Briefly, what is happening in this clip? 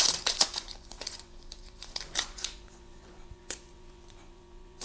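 Soft plastic card sleeve and trading cards being handled.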